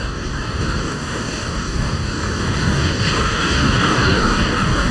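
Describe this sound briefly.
Small Gulf of Mexico waves breaking and washing up a sand beach, with wind buffeting the microphone.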